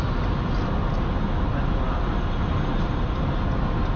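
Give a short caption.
Steady road noise inside a car cruising on an interstate highway: tyres on the pavement, engine and wind, heaviest in the lows.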